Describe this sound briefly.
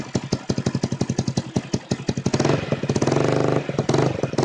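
Honda Vario 125 scooter's single-cylinder four-stroke engine running through its hollowed-out stock muffler, baffles removed to make it loud. It idles with an even exhaust beat.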